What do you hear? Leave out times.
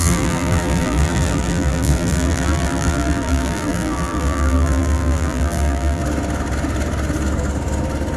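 A train running slowly along the station track below, giving a steady low rumble.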